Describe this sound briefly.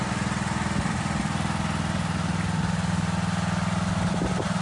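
Husqvarna YTH170 riding mower's engine running steadily while it tows a loaded firewood trailer.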